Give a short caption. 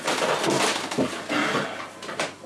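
Rustling and crinkling of a plastic bag of play sand being handled.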